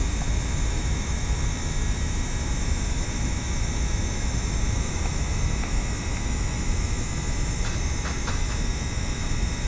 bicycle-parking area
愛知 豊田 noize
15 July